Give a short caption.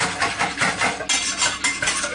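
Wire balloon whisk stirring a milk and flan mixture in a stainless steel saucepan.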